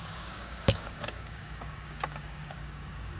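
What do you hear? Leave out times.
Chrysler Voyager 2.5 CRD's four-cylinder common-rail turbodiesel idling with the van standing still, a steady low hum heard from inside the cabin. Several sharp clicks and knocks sound over it, two of them loud.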